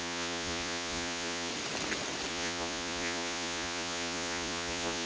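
Steady rain falling in a leafy forest: an even hiss, with a few single drops ticking close by now and then.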